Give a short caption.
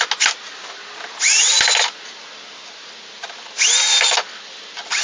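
Cordless drill driving screws through iron pipe floor flanges into a wooden shelf board, in about twenty short runs, each motor whine rising as it spins up and falling as it stops.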